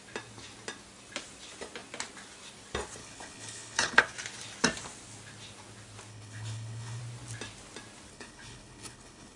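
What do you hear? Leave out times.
Table knife scraping over slices of bread and clinking against a china plate in short, scattered strokes.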